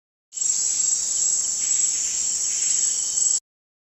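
Dense, steady, high-pitched chorus of Amazon rainforest insects, cutting in about half a second in and stopping abruptly shortly before the end.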